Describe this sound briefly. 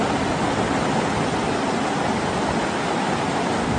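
Steady rushing of water over rocks, an even unbroken roar that holds the same level throughout.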